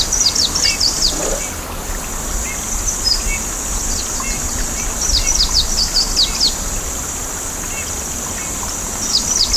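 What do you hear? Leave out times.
Birds singing in scattered bursts of quick, short falling notes, with a few sharper chirps later on, over a steady high-pitched hiss.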